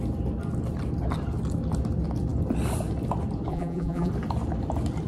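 A dog eating ice cream from a cup, with small wet licking and smacking clicks scattered throughout, over a steady low hum.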